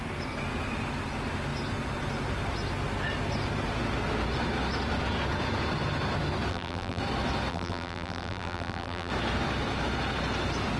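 Steady low rumble of a car driving slowly along a street: engine and road noise.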